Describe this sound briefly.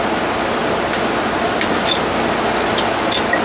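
Hobby knife cutting and scoring thin styrene plastic sheet on a cutting mat: irregular sharp little clicks and scrapes of the blade.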